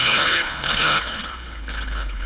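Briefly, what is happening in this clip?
Suzuki enduro dirt bike engine being ridden hard, revving up and falling back again and again.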